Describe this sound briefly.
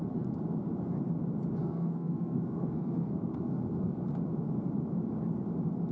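Steady cabin noise of an Airbus A330-300 in flight, heard from a window seat: an even roar of engines and airflow with a steady low hum.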